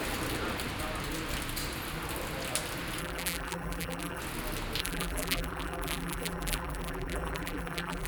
The street in front of the shopping center "City Center" an a rainy afternoon.
Schwäbisch Gmünd - Zentrum (C.), Germany, 12 May 2014, ~15:00